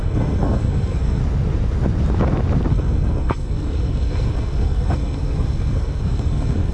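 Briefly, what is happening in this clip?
Wind rumbling steadily on a GoPro's microphone while cycling.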